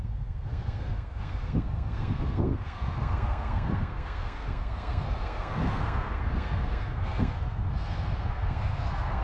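Wind buffeting the microphone of a bike-mounted camera while cycling, a steady rumble with tyre and road noise underneath.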